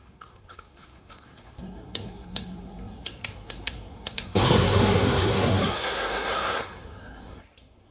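Portable personal blender running for about two seconds, blending banana, milk and protein powder into a shake. It is preceded by a few sharp clicks, and its whirring stops suddenly about a second before the end.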